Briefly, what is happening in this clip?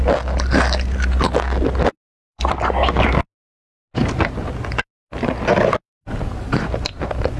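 Close-miked crunchy bites and chewing of crisp snacks, a quick crackling run of sharp crunches.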